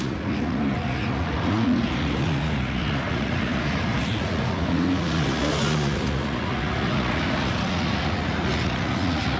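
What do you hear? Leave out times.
Several motocross bikes racing past on the track, their engines revving up and down and overlapping one another.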